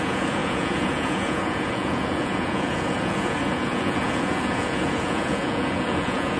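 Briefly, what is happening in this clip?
Hand-held propane torch burning steadily, its flame heating an iron nail at the anvil's foot toward red hot.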